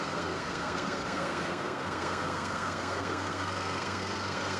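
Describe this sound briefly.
Steady engine and road noise heard from inside the cabin of a Ford Escort RS2000 on the move.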